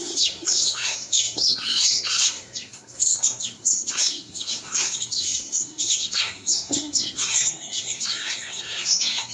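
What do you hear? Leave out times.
A flock of babblers chattering.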